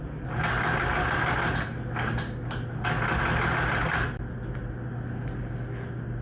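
Sewing machine stitching in two quick runs, each a little over a second, with a couple of short bursts between them, over a steady low hum.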